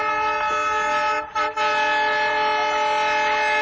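Horn of a WDM-3A diesel locomotive sounding a long, loud blast of several steady tones together, broken by two short gaps about one and a half seconds in, then carrying on.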